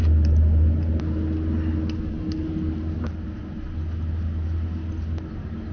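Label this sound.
engine rumble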